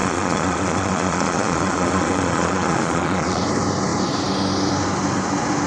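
Crawler rice combine harvester running steadily as it harvests, a low engine hum under an even mechanical hiss. About halfway through, the hiss briefly takes on a sweeping, whooshing quality.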